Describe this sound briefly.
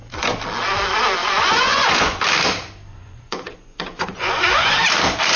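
Electric impact wrench running the top-mount nuts of a coilover down onto the strut tower, in two runs whose pitch rises and falls.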